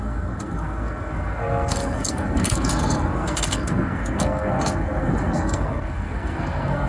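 Light clicks and taps of roasted cherry tomatoes on the vine being picked out of an aluminium Omnia stovetop oven pan and set into a plastic food container, clustered in the middle of the stretch, over a steady low background rumble.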